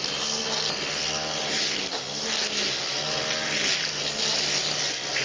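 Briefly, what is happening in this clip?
Two-stroke line trimmer running.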